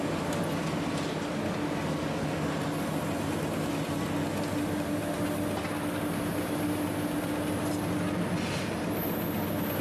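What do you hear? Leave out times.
Long-reach demolition excavator working steadily: a constant diesel engine and hydraulic drone while its crusher jaws grind through concrete and rebar, with a few sharper cracks and short high metallic squeals.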